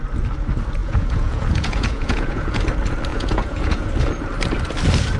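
Bicycle rattling and knocking as it rides over a rough dirt trail, with a steady low rumble of wind on the microphone.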